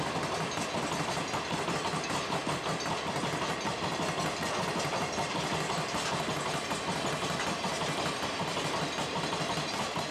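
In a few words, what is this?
freight train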